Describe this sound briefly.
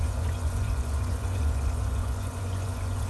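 Water trickling and dripping steadily into a fish pond from its filter, over a steady low hum.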